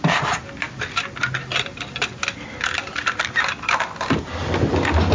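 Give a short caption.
A faint run of small, irregular clicks and rattles as a cassette tape player that has just broken is handled and its parts and buttons are worked.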